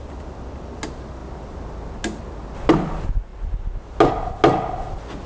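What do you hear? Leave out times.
Sharp knocks on heavy timber beams: two light knocks.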